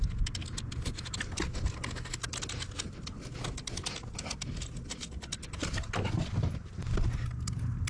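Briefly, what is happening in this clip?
Irregular metallic clicks and clinks of a quarter-inch ratchet and socket working glow plugs loose in a 7.3 Power Stroke diesel's cylinder head, over a steady low hum.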